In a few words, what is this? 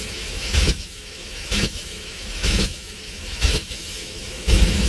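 laser cutter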